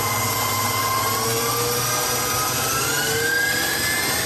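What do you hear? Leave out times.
KitchenAid stand mixer motor whining as its whisk beats egg whites. The whine holds steady.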